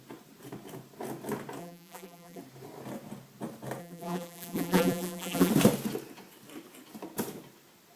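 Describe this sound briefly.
Two chinchillas scuffling and scrabbling in wood-shavings bedding and hay as they fight over the hay.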